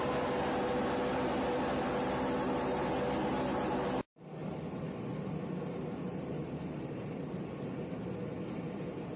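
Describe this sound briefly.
Tractor-driven wheat thresher running at full speed: a loud, steady machine noise of the beating drum and fan together with the tractor engine.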